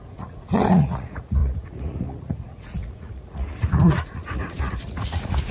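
Two Central Asian Shepherd (Alabai) puppies panting as they play-wrestle, with two short, louder dog vocal sounds, one about half a second in and one about three and a half seconds in.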